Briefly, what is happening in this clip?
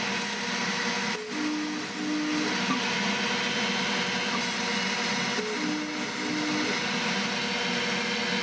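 LPKF 93s PCB milling machine routing mounting holes with a 2 mm contour router bit.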